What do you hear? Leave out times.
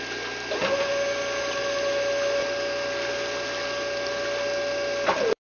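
Small electric motors of a toy borewell drilling rig running, with water churning in the muddy bore hole as the drill pipe spins.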